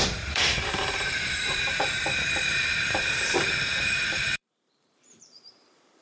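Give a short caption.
Oven door being opened.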